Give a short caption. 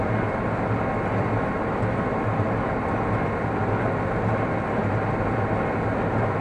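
Massey Ferguson 6150 tractor running steadily under load, pulling a working Welger AP53 conventional small-square baler, heard muffled from inside the cab.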